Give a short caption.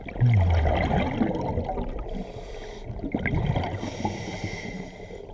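Scuba diver breathing through a regulator underwater.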